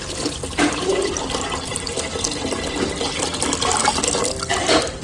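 Water poured in a steady splashing stream into a stainless steel pot of uncooked rice and black-eyed peas.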